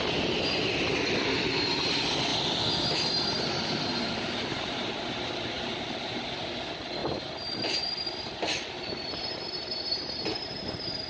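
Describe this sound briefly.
JR Freight EF510 electric locomotive hauling a container freight train past at close range.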